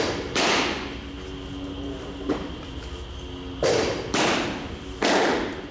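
Baseballs smacking into a catcher's mitt: a series of sharp pops, each with a short echo, two close together near the start and three more in the second half.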